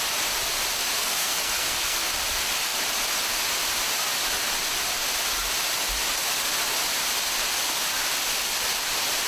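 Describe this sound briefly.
Waterfall: water pouring down and splashing onto rocks in a steady, unbroken rush.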